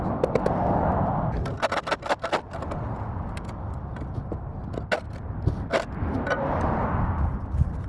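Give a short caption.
A steel shovel scraping and chopping dirt and grass off a concrete sidewalk edge, in clusters of rapid sharp scrapes and knocks. Between the clusters, the noise of traffic passing on the street swells and fades.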